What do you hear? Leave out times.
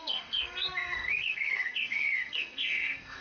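Chinese hwamei (họa mi) singing: a quick run of varied whistled notes that rise, fall and warble.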